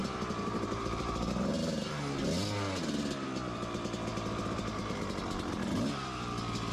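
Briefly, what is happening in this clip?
Suzuki RM250 single-cylinder two-stroke dirt bike engine under hard load on a difficult climb, first at a steady pitch.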